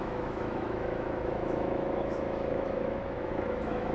berlin, bürknerstraße: in front of radio aporee - police helicopter over neukölln
30.04.2009 23:45 police helicopter cruising over neukölln, probably observing suspicious mayday activities